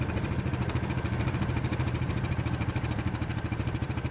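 Polaris RZR side-by-side's engine idling steadily with an even beat.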